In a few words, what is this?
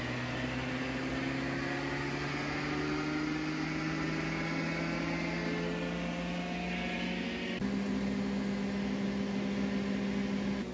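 tractor shredder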